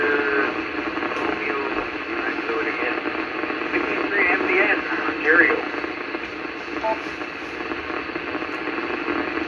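10-metre FM signal on 29.640 MHz coming out of an Icom IC-746PRO transceiver's speaker: a steady rush of noise with a faint, weak voice buried in it, a distant station barely readable.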